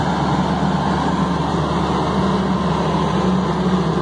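Mitsubishi L200 Triton pickup's engine running steadily under load as it tows a car up a muddy, slippery hill.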